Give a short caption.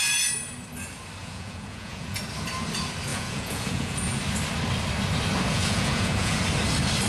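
Loaded coal cars of a freight train rolling past close by: a steady rumble and clatter of steel wheels on the rails.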